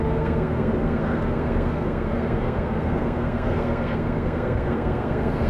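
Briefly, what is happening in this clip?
Steady engine hum and tyre noise heard from inside a moving vehicle's cabin while it cruises at an even speed.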